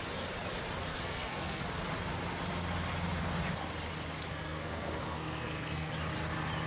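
Steady high-pitched chorus of insects such as crickets or cicadas, over a continuous low rumble that shifts slightly about three and a half seconds in.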